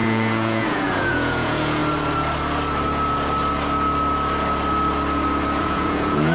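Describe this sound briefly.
Leaf blower throttled up and down.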